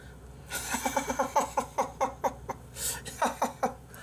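A man giggling: a quick run of short voiced chuckles, about five a second, starting about half a second in, then a few more near the end.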